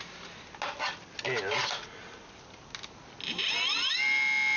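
MAC 2000W electric lawnmower motor spinning up with no load on a 10S (about 38 V) battery pack. After a few clicks, its whine rises in pitch over most of a second and then holds a steady high whine at full no-load speed, about 2,700 RPM.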